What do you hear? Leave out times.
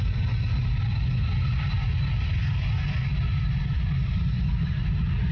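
F-22 Raptor's twin Pratt & Whitney F119 turbofan engines running as the jet taxis past: a loud, steady jet rumble with a thin, steady high whine over it.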